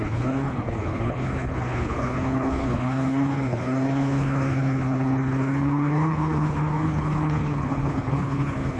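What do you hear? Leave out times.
Polaris Switchback Assault 850 snowmobile's two-stroke engine running at speed, holding a steady note most of the time.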